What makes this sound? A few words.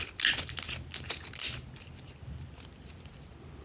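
slime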